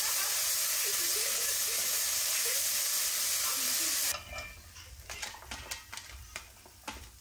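Food sizzling in a hot pan, a dense steady hiss, which cuts off abruptly about four seconds in. A quieter stretch follows, with scattered light clicks and taps over a low hum.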